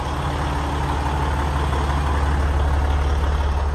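Semi-truck's diesel engine idling with a steady low rumble that grows gradually louder.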